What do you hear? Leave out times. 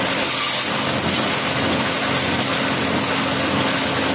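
Organic waste shredder driven by a small petrol engine, running steadily at a constant speed while leafy branches are fed into the hopper and chopped.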